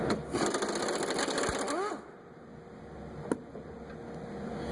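Cordless power ratchet running for about a second and a half, a fast, even mechanical rattle as it spins out a 10 mm bolt, ending with a short squeak. A single sharp click follows a little later.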